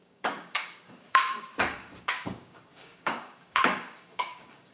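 Table tennis rally: the celluloid ball clicking off the paddles and bouncing on the table, about a dozen sharp clicks at roughly two a second, some with a short ringing ping.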